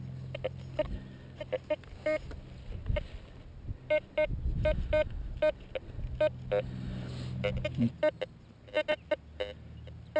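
Metal detector and pinpointer signalling over a freshly dug hole: short beeps repeat over a steady low hum, the hum stops about seven and a half seconds in, and the beeps come faster near the end. Soil and tool scuffling is heard around the middle.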